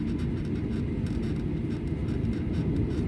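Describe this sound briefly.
Cabin noise of a Boeing 737-800 rolling slowly on the runway before takeoff.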